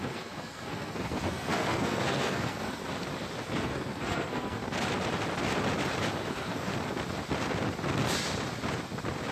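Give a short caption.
Storm-force wind buffeting the microphone in loud surging gusts, with heavy rain.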